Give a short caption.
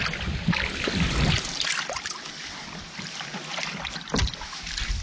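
Canoe paddling: paddle strokes splashing and swirling in the lake water against the hull, with wind rumbling on the microphone.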